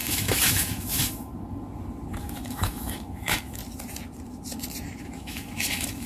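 Soft handling and rustling of a plastic disc case being opened, with two sharp clicks a little after the middle, the second louder.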